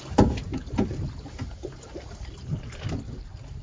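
Wind buffeting the microphone over boat noise on deck, with a few dull knocks, the loudest about half a second in.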